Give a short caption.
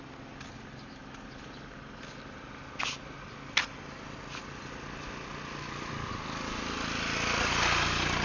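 Steady engine hum of motor traffic, with one vehicle passing.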